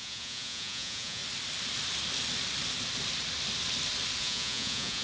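Chopped beef sizzling steadily on a hot Mojoe griddle over a propane burner, growing a little louder in the first second or two, with a low rumble underneath.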